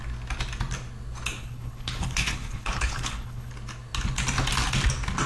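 Typing on a computer keyboard: irregular keystroke clicks with a short pause in the middle, over a steady low hum.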